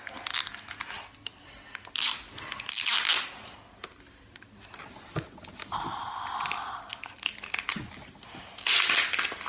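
The paper and plastic wrapping of an LOL Surprise ball being torn and crinkled by hand, in several short bursts of tearing and rustling, the longest near the end.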